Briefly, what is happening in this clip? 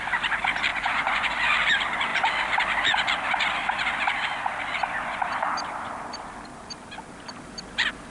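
A mixed flock of lake waterbirds calling in many short, sharp notes over a noisy wash of sound.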